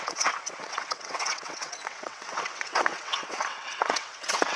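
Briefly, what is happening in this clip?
Footsteps on a gravel path and through dry grass: a quick, uneven series of crunching steps, with stalks brushing against clothing and gear.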